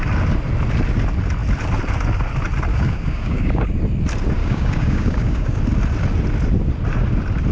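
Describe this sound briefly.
Wind rushing over the microphone of a mountain bike's helmet or body camera while descending at speed, mixed with the rumble of knobby tyres on a dry dirt trail.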